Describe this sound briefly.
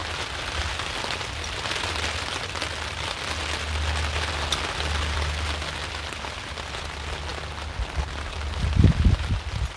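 Heavy rain pattering steadily on a tarp overhead, with a low rumble underneath.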